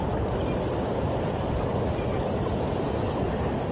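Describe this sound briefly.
Steady rushing of a fast-flowing river, a low, even wash of water noise.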